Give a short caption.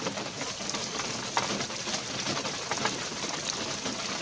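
Light rain falling in a pine woodland: a steady hiss with scattered drip ticks throughout.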